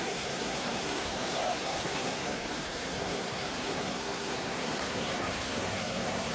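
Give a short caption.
Steady watery hiss of aquarium tanks, their air bubblers and filters running.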